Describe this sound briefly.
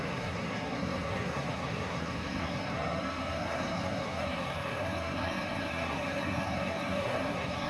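TMG 174 drill rig's engine and hydraulics running steadily, a low drone with a steady whine over it.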